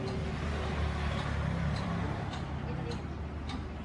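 Steady low background rumble, with indistinct voices and a few light ticks.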